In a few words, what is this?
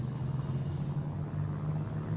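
engine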